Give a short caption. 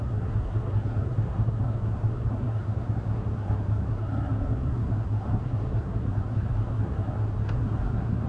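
Car driving steadily at about 25 to 30 mph, a low steady hum of engine and road noise heard from inside the cabin.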